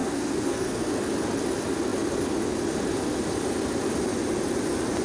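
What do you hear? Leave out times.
Jet engine noise from an E-3A AWACS aircraft's four turbofans running on the ground, a steady roar.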